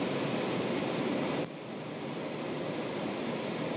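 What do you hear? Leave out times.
Cabin noise of a Learjet on approach.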